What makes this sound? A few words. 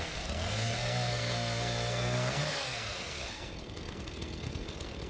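chainsaw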